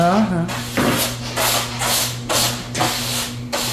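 Broom bristles sweeping a hard wood-look floor: a series of about six brisk, hissing strokes.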